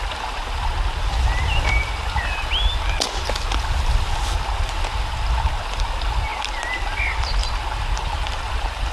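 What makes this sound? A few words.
slingshot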